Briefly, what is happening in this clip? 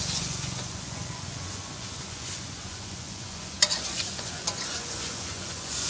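Noodles stir-frying and sizzling in a steel wok, with a metal spatula scraping and clacking against the pan in many quick, irregular strokes over a steady hiss.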